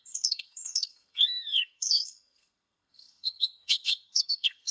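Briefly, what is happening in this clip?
Male Siberian rubythroat singing.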